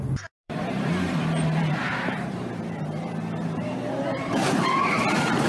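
A car running, then a sudden loud burst of noise about four and a half seconds in.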